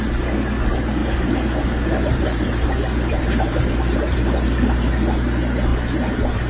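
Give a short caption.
Steady low hum with a light wash of bubbling noise from an aquarium air pump and sponge filter running.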